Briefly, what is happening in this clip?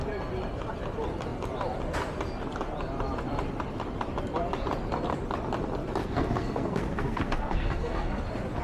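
Murmur of voices around an open-air kiosk.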